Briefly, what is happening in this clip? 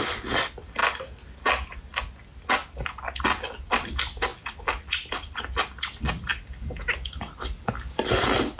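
Close-up mouth sounds of a person eating enoki mushrooms in spicy red broth.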